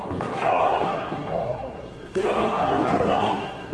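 A wrestler's body slamming onto the ring mat twice, about half a second in and again just past two seconds. Each slam is followed by spectators yelling in the echoing hall.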